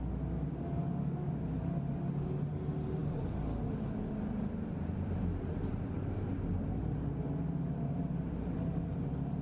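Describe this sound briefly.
Mercedes-Benz Citaro O530 G articulated CNG bus with ZF automatic gearbox, heard from inside while driving: a steady engine and road rumble with a faint whine that drifts up and down in pitch as the bus changes speed.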